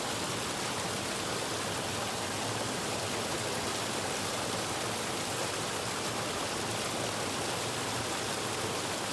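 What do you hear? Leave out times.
Small stream waterfall: water pouring over rocks into a pool, a steady, unchanging splashing.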